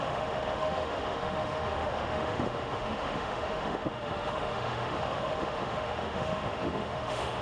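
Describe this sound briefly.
A 1997 Kenworth T600 semi tractor's Cummins N14 inline-six diesel running steadily as the truck drives slowly, with a steady whine over the engine.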